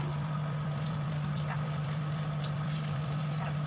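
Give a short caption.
Vegetable pancakes frying in shallow oil in a skillet.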